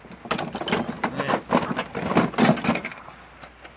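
Metal hand tools (sockets, wrenches, screwdrivers) clattering and clinking against each other as they are shifted around in a wooden drawer. The clatter thins out about three seconds in.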